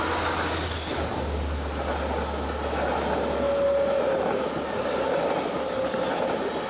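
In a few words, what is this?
train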